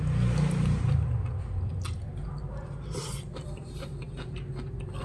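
Close-up mouth sounds of chewing sea grapes: wet squishing with many small crisp pops as the bead-like seaweed bursts.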